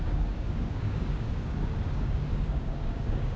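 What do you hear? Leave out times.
Steady low rumble and hiss of a bicycle ride over stone paving, with wind buffeting the action-camera microphone.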